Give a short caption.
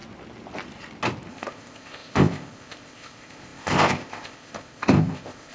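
Cases of cat food being set down and dropped into a pickup truck's bed.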